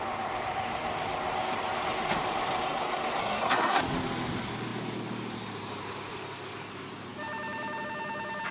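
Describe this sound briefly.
An old Ford L-series flatbed truck driving past on pavement.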